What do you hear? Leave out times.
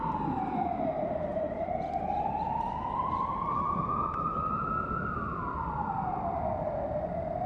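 A wailing siren.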